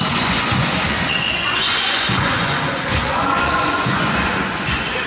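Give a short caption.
Indoor volleyball rally: the ball is struck again and again with sharp slaps, and players call out between the hits, all echoing in a large gymnasium.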